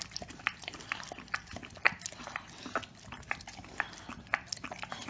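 Chow chow licking yogurt off a tile floor: a run of short, irregular tongue smacks and lapping clicks, roughly three or four a second.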